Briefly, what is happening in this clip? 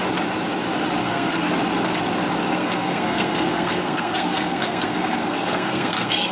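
JCB 3DX backhoe loader's diesel engine running steadily while its backhoe arm digs out soil.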